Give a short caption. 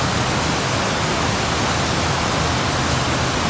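Heavy rain pouring down in a storm, a steady, even hiss with no let-up.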